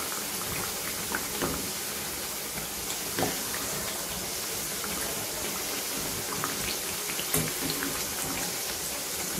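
Moong dal kachoris deep-frying in oil: a low, steady sizzle with a few scattered small clicks.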